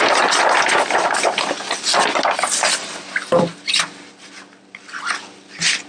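Thin vinyl photo backdrop crinkling and rustling as it is rolled up onto a cardboard wrapping-paper tube. The rustling is dense for the first three seconds, then comes a short bump about three and a half seconds in and a few brief rustles.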